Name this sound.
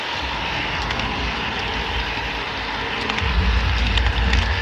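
model train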